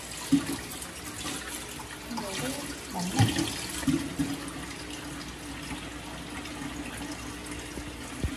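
Kitchen tap running steadily into a sink and a water-filled bowl while a potato is rubbed and rinsed under the stream. A few light knocks stand out, about half a second in, near the middle and near the end.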